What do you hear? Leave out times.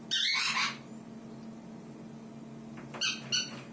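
Pet birds calling in short, high-pitched calls.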